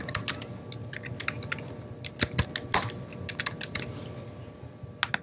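Computer keyboard typing: a quick run of separate keystrokes for about four and a half seconds, then one more click a second later.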